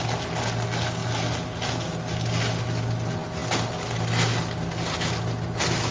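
Thin plastic bag rustling and crinkling as it is handled, in irregular bursts, over a steady low hum.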